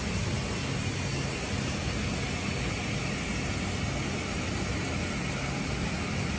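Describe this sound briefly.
Steady industrial machinery noise in a machine shop: a constant low hum under a broad hiss, with no distinct knocks or events.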